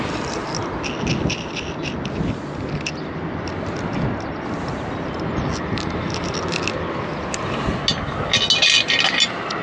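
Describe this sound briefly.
Light metal clinks and scrapes of galvanised V-bolts and a steel chimney bracket being handled and fitted.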